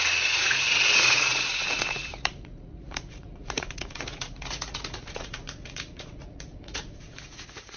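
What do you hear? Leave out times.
Electric hand mixer with wire whisks beating cake batter in a bowl.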